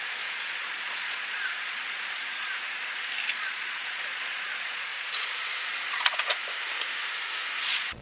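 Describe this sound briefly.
Steady high outdoor hiss with a faint steady high tone and a few small bird chirps, over handling sounds at a camp table: water poured from a plastic bottle into a metal mess tin.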